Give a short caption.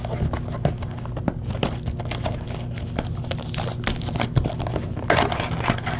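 A 2019 Topps Finest baseball card pack wrapper being handled and torn open: irregular crinkling, tearing and crackling of the plastic, with small clicks and taps of cards and packaging in the hands.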